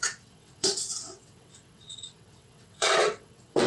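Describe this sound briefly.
A spatula knocking and scraping against a steel mixing bowl while cake batter is poured into an aluminium cake tin: a few separate clinks, some with a short metallic ring.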